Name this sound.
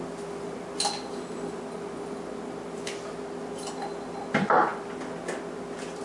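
kitchen utensils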